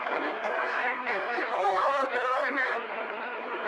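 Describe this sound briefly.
CB radio receiver on channel 28 carrying unintelligible voices through a hiss.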